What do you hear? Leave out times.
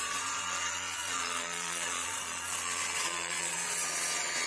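Homemade mini table saw, an 895 DC motor driving a 100 mm circular saw blade.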